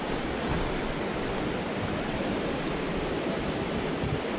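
Small river running fast over stones in a shallow riffle: a steady rushing of water.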